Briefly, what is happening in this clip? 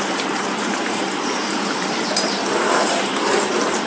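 Small-fish curry boiling hard in a pot on a gas burner: a steady bubbling with an occasional faint pop.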